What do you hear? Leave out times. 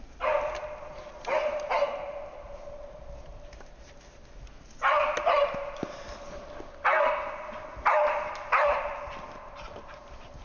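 Driving hunting dog barking on the trail, giving tongue as it runs the scent. There are about eight loud barks in three groups, each one trailing off in a drawn-out ring.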